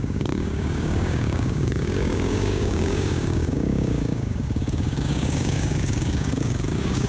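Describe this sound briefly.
Off-road dirt bike engines running at close range, the revs rising and falling as the bikes pick their way over rough trail.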